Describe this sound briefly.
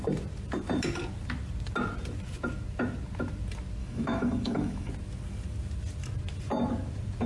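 Irregular metal clicks and light knocks, about ten in all, as parts are handled around the pump shaft inside the motor stool of a Grundfos NBS pump during split-coupling assembly. A steady low hum runs underneath.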